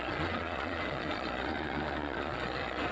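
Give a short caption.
Truck-mounted borewell drilling rig running steadily while drilling, with a low regular pulsing, as water and air are blown up out of the bore around the drill pipe: the bore has struck water.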